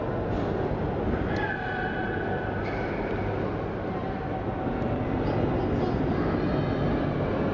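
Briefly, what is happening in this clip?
Steady background noise of a large indoor exhibition hall, a constant wash with a low hum, faint voices and a few short held tones.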